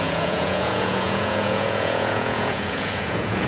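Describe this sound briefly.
Several demolition derby pickup trucks' engines running and revving at once, their pitches rising and falling over one another.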